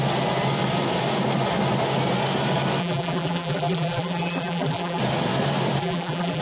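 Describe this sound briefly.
Steady rush of airflow noise inside the cockpit of a DG-505 two-seat glider in flight.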